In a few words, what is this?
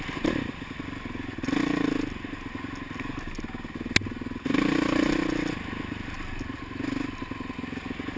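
dirt bike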